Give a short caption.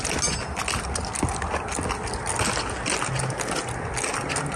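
Footsteps of a person walking along a railroad track, shoes on the gravel ballast and ties, at an irregular walking pace.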